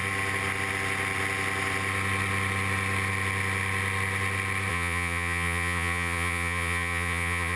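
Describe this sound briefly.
Paramotor engine and propeller running at a steady cruise throttle, an even drone that holds one pitch.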